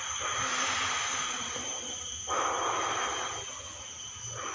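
A person blowing on a cluster of honey bees: three long, breathy puffs of air, the last starting near the end, used in place of smoke to drive the bees off the comb.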